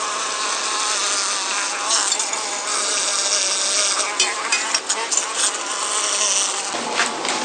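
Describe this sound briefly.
A flying insect buzzing around.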